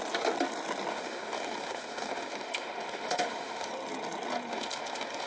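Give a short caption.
Cooking clatter at a pot on the stove.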